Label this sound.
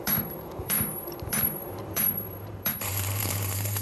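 arc welder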